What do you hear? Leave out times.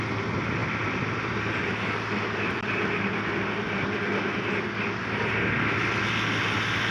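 Fiat tractor's diesel engine running steadily under way on the road, a constant low hum with no change in pitch.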